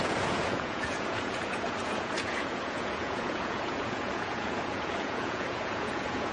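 Shallow river running over rocks: a steady rush of water, a little louder in the first second.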